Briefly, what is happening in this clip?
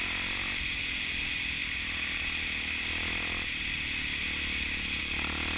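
Honda XR650L's air-cooled single-cylinder four-stroke engine running under way at road speed, its pitch rising and falling several times as the throttle and gears change.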